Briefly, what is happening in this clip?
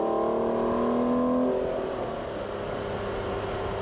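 Motorcycle engine under way, its pitch climbing and dropping back several times as the rider shifts and eases off through the bends.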